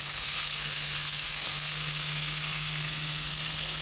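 Ribeye steak sizzling on very hot gas-grill grates. The hiss swells up within the first half second as the meat is laid down, then holds steady.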